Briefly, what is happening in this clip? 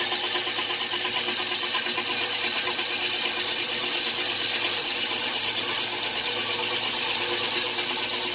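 Metal-cutting bandsaw running steadily through a small 80 mm steel I-beam, the blade grinding through the steel with a continuous, mostly high-pitched sound.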